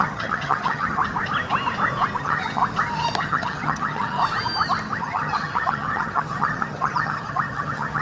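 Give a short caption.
A steady outdoor chorus of animal calls.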